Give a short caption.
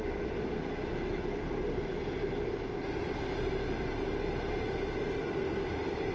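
A 2ES4K electric locomotive and a long passenger train passing close by, a steady rolling noise of wheels on rail throughout.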